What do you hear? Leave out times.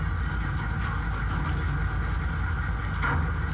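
Steady low engine rumble of a vehicle, with a few faint knocks or clatters over it.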